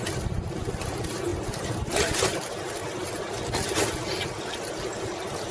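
Bicycle riding along an asphalt path: a steady rumble of wind and tyres on the bike-mounted microphone, with a few sharp rattles, two close together about one and a half seconds in and one about three and a half seconds in.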